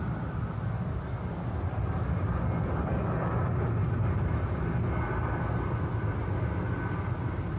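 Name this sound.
engine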